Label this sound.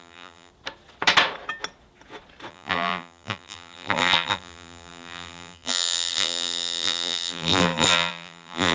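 TIG welder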